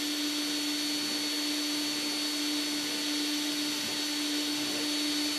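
Cordless drill running at a steady speed, spinning a short rod pin in its chuck while a file is held against the tip to round over a burr. It makes a steady motor whine with a hiss and cuts off abruptly at the very end.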